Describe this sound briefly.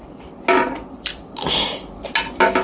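A plastic spoon scraping and tapping against a plate to gather the last of the rice.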